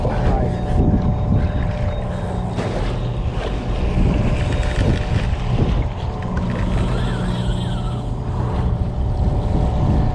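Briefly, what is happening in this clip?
Boat engine running steadily under wind and water noise.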